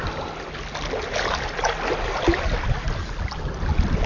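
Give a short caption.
Small waves lapping and washing against shoreline rocks, a steady wash of water.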